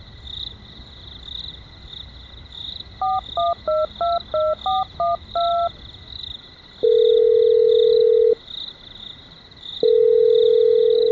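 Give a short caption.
A phone number being dialed: about ten quick touch-tone keypad beeps.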